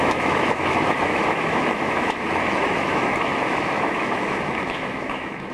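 Theatre audience applauding, a dense wash of clapping that dies away near the end.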